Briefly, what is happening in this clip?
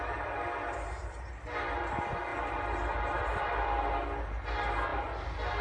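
A Ferromex freight locomotive's air horn sounds a series of long blasts as the train approaches at high speed.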